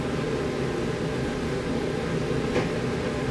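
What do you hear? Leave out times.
Steady low room hum.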